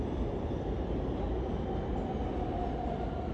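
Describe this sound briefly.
R160 New York City subway train running through the station: a loud rumble and rattle of wheels on rails, with wheel squeal and a slowly falling tone.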